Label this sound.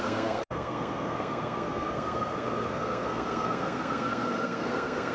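golf cart motor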